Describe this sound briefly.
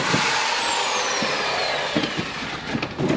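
Bosch power saw cutting down a window sill.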